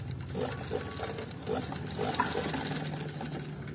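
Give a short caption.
Sewing machine running steadily, stitching a fabric strip, with a low hum.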